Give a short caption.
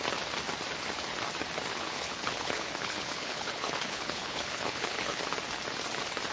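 Steady rain falling on wet pavement, a dense even patter of many individual drops.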